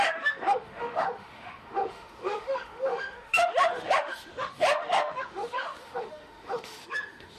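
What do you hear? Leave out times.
Dogs barking and yipping continuously, the calls overlapping one another, with many sharp strokes mixed in.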